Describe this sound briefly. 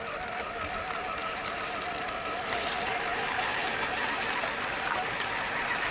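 Electric motor and gearbox of a scale RC off-road truck whining as it crawls through mud and water, the pitch wavering with the throttle, with a few sharp clicks.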